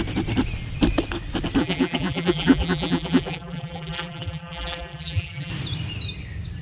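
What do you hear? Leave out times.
Knife whittling a small wooden spork.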